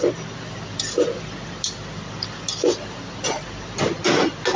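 Carbonara cream sauce simmering in a pan over a gas flame: a few soft bubble pops scattered through, with sharp little clicks and a louder brushing noise about four seconds in.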